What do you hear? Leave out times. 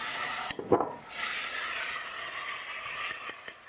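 Canned peas being tipped into a hot pot over potatoes and a frying onion and tomato-paste base.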